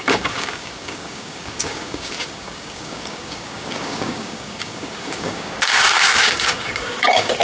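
Eating and handling food at a wooden table: small taps and clicks, then a loud rustling crunch lasting under a second, about five and a half seconds in.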